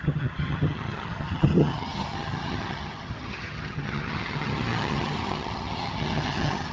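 Small waves breaking and washing up a shingle beach, with wind gusting on the microphone, the loudest gust about one and a half seconds in.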